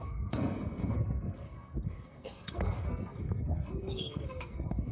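Aerial fireworks shells bursting: a bang about half a second in and a louder one just under three seconds in, over a steady low rumble.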